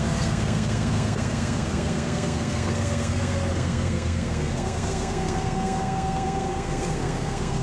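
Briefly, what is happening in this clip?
Bus engine and drivetrain heard from inside the passenger saloon: a low drone with a whine that slowly falls in pitch.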